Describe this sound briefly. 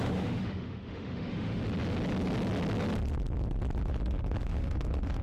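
Rocket engine roar through a burst of flame.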